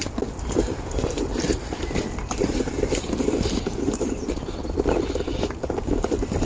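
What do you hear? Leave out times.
Footsteps on a wet gravel path, irregular and closely spaced, with a steady low wind rumble on the phone's microphone.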